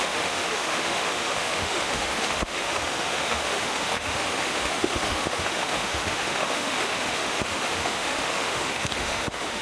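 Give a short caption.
Steady rain falling in rainforest, an even hiss with a few faint drop ticks.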